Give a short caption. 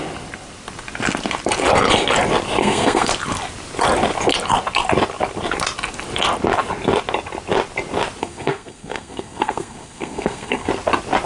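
Close-miked biting and chewing of a sauce-glazed fried chicken drumstick, with many short, irregular mouth clicks and denser bursts as the meat is bitten off and chewed.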